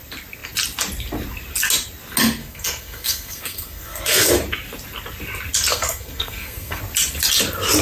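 Eating sounds from two people: wet chewing and slurping of soup and a sweet-potato side dish, with light clicks of spoons against bowls. The longest slurp comes about four seconds in.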